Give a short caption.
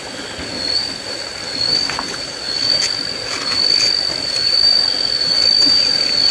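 An insect giving one unbroken, high-pitched trill that slowly grows louder, with a few faint ticks behind it.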